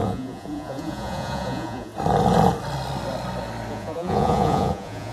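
Siberian (Amur) tiger roaring: three short roars about two and a half seconds apart, the middle one the loudest.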